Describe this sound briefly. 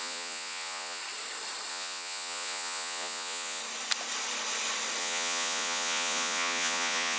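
Small open motorboat with an outboard engine approaching across calm water: a steady rush of water with a faint motor hum, slowly growing louder as it comes closer.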